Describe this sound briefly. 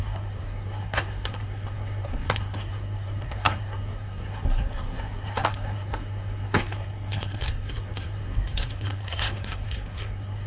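A small cardboard box of sweets being opened and its contents handled.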